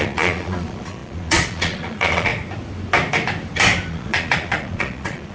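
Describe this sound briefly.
A sheet of paper being loaded into an Olivetti Studio 46 manual typewriter: paper rustling and scattered clicks from the machine's paper-feed parts.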